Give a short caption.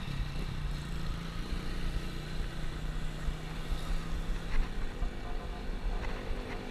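Wind rumble on an action camera during a bicycle ride.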